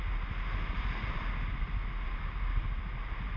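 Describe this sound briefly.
Wind rushing over the microphone in paragliding flight.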